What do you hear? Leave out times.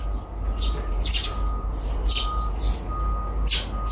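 Small wild songbirds chirping: many short, quick high calls, several birds overlapping, with a thin note repeated at an even pace underneath.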